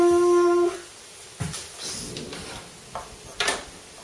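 A steady pitched hum with overtones that stops about a second in, followed by a few faint clicks and handling knocks, the sharpest about three and a half seconds in as a mains plug is handled at a wall socket.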